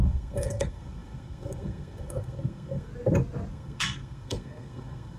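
Key being pushed into the bare brass plug of a gutted APECS BC euro profile cylinder, its pins clicking as they ride over the cuts: a knock just after the start, then a few light, separate clicks.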